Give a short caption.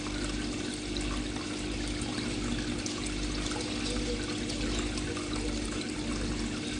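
Water running and trickling steadily into a koi pond, with a steady low hum underneath.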